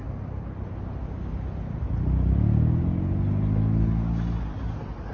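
A car engine revving up about one and a half seconds in, its pitch rising and then holding as it drives past, fading near the end, over a low hum of city traffic.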